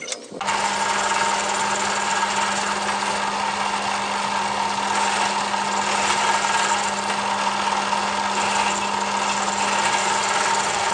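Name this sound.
power tools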